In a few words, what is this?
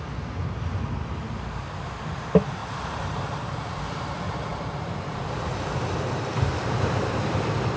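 ocean waves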